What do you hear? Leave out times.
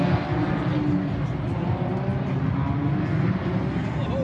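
Several racing cars' engines running together as the pack laps the circuit, a dense, steady engine sound with many overlapping pitches climbing and dropping as the cars accelerate and change gear.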